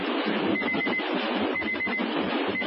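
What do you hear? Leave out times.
Weather radio broadcast audio during a required weekly test.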